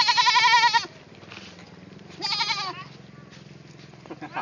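Goat bleating twice: a loud, quavering call about a second long at the start, then a shorter one about two and a half seconds in.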